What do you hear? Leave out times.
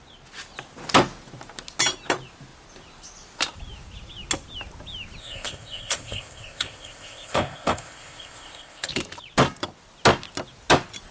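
Meat cleaver chopping a whole duck into pieces on a wooden chopping board.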